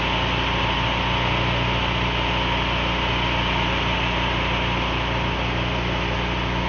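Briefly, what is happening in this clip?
A small engine running steadily at idle: an even, unchanging hum that holds the same pitch throughout.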